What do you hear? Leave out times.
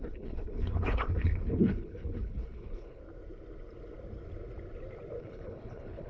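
Muffled underwater sound picked up by a submerged camera: a steady low rumble and wash of moving water, with scattered clicks and knocks.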